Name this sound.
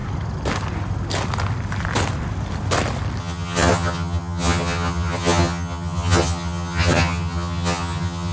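footsteps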